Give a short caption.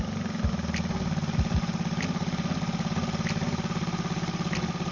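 Briggs & Stratton LO206 single-cylinder four-stroke kart engine on a dyno.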